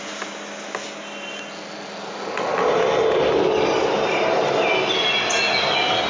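Sony HT-Z9F soundbar and its wireless subwoofer playing the opening of a Dolby Atmos demo trailer. After a few faint clicks over quiet room noise, a rushing swell of sound with a low rumble rises about two and a half seconds in and holds.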